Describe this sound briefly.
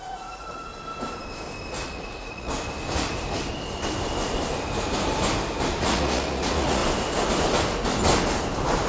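An Alstom R160 subway train pulling out of an elevated station.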